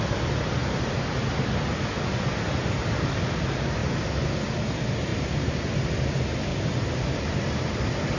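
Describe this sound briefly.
Housatonic River waterfall and the rapids below it rushing steadily, the river running high and swollen from recent rain.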